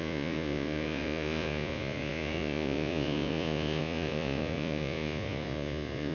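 Dual-sport motorcycle engine running at a fairly steady cruise, with wind rushing over the microphone.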